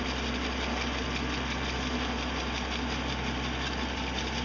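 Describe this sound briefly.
A boom-mounted hydraulic brush trimmer at work: the carrying machine's engine runs steadily with a strong low hum while the cutter bar is pushed through branches and foliage.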